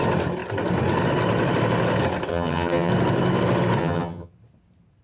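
Janome sewing machine stitching a buttonhole with its buttonhole foot, running steadily, then stopping abruptly about four seconds in.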